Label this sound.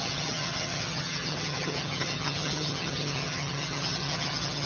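engine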